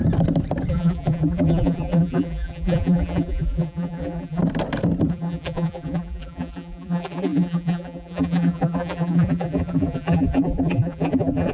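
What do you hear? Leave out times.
Continuous sloshing and irregular patter of seawater against the plastic hull of a Hobie Outback fishing kayak.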